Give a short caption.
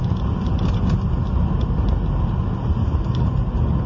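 Interior noise of a car driving slowly: a steady low rumble of engine and tyres heard from inside the cabin, with faint light ticks over it.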